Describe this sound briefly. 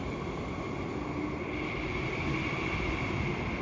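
CRH high-speed train running past a station platform: a steady rumble of wheels on rails with a high, steady whine that comes and goes.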